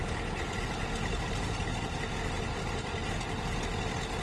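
A motorhome's Dodge 360 V8 and a school bus's International 7.3 diesel idling side by side with a steady, even running sound.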